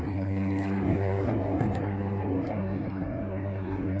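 A boat's outboard motor running steadily at low speed, with two short knocks about a second in and near the middle.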